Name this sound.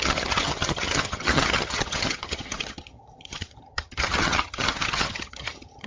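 snack bag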